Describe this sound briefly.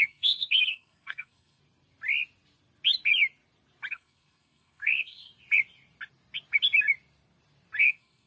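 Red-whiskered bulbul calling.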